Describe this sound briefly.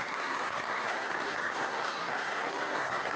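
Audience applauding.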